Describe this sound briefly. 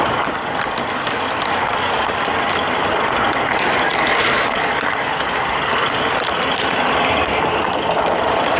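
G-scale model rail vehicles rolling along garden railway track: a steady rolling rush with frequent short, sharp clicks throughout.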